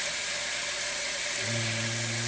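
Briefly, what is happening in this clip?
Kitchen faucet running a steady stream of water into a stainless steel pot of eggs, filling the pot.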